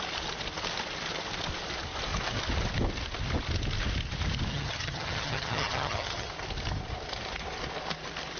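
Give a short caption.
Wind buffeting the microphone, a rough steady rushing.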